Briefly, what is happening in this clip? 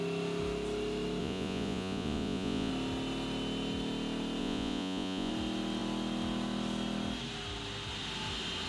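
Ford Mustang engine at full throttle on a chassis dynamometer, its pitch climbing slowly through one long pull.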